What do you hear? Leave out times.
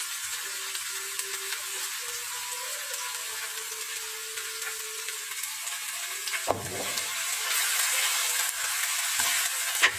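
Chopped shallots, garlic, red chillies and spring onion sizzling in oil in a wok as they are sautéed until fragrant.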